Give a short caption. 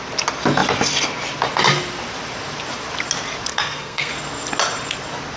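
Cutlery clinking and scraping against bowls and dishes during a meal.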